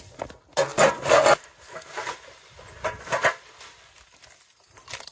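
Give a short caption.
Short hand broom sweeping dry fallen leaves and twigs across a gravel path and into a dustpan, in scratchy, crackling strokes.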